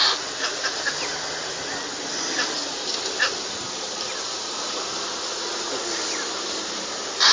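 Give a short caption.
Scattered bird and wild animal calls over a steady outdoor background.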